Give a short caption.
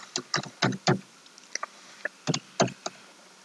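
Computer keyboard typing, faint.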